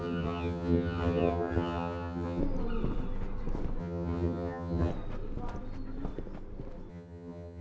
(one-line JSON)
{"title": "Night Walk, Aldeburgh, Suffolk, UK - Walk", "date": "2021-07-08 22:21:00", "description": "Beginning and ending near The White Hart pub this walk at 10pm records the end of a sunny day in a town now quiet. Some voices, snatches of a football game on TV through open windows, gulls and the occasional car.", "latitude": "52.15", "longitude": "1.60", "altitude": "9", "timezone": "Europe/London"}